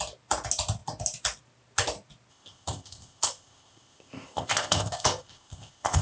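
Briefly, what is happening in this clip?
Computer keyboard typing in short bursts of rapid keystrokes with brief pauses between them.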